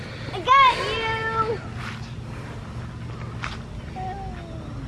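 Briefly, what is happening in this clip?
A young child's wordless vocal sounds.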